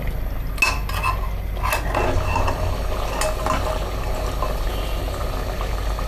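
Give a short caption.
Metal spoon clinking against a metal cooking pot while chicken curry is stirred and braised.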